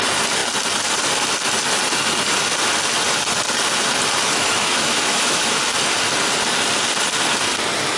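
Onion-tomato masala frying in a pan: a steady soft sizzle with scattered small crackles.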